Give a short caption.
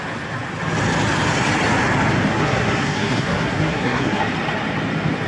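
Steam-and-diesel-hauled charter train passing slowly close by.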